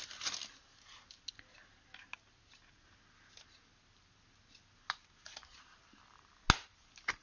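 Paper card handled and rustling, then one sharp, loud click about six and a half seconds in, followed by a few smaller clicks: a hand punch snapping a small hole through the corner of a thick card journal page.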